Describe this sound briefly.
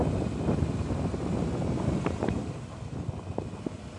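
Wind buffeting a microphone held out of a moving car's window, over the rumble of its tyres on a dirt road.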